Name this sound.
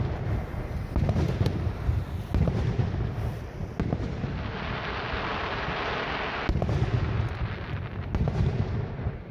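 fireworks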